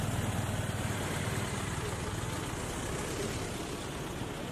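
Road traffic: engines of cars and motorbikes running close by in slow, congested traffic, with a low engine hum loudest for the first second or two.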